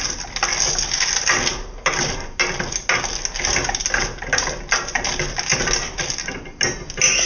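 A metal teaspoon stirring chocolate chips in a stainless steel bowl, making irregular scraping and light clinks against the metal.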